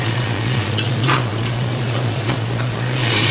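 Fly line being drawn through a towel by hand: soft rubbing with a few faint clicks, over a steady low hum.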